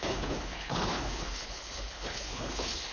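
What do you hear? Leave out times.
Thuds of a training partner being thrown and hitting the dojo mats during aikido throws, with bare feet shuffling on the mat between the falls.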